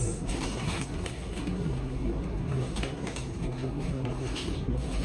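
Paper being handled, with light rustling and a few soft crinkles and ticks, over a steady low background hum.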